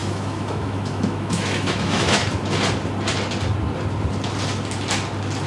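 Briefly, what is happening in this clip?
Cat scratching and raking pellet litter in a plastic litter box.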